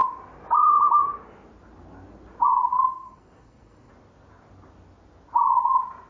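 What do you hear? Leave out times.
Zebra dove (perkutut) singing.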